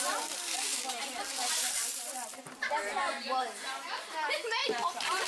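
Indistinct voices, with a dry, grainy rustle of rice and corn kernels shifting in a plastic sieve basket near the start and again about one and a half seconds in.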